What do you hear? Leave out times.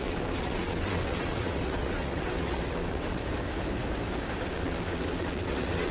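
Freight cars of a long mixed freight train rolling past, their steel wheels rumbling and clacking steadily on the rails.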